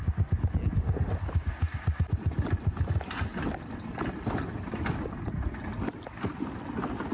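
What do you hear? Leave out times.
Motor scooter's engine running at low road speed with a rapid, even pulse.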